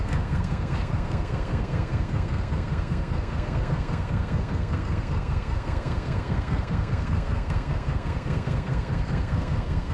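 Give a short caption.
Fishing boat's engine running steadily, a deep even rumble.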